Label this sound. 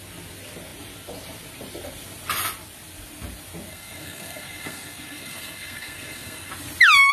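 air horn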